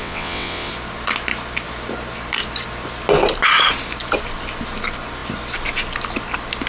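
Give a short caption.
Close-miked chewing and biting of spaghetti, with scattered light clicks of a plastic fork against a pulp bowl.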